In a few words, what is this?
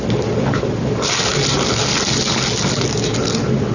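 plastic gloves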